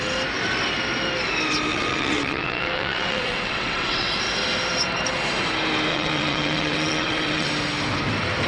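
Rail-mounted log-handling crane running, a steady mechanical noise with several high whining tones that slowly drift up and down in pitch as it travels along its track and swings a log in its grapple.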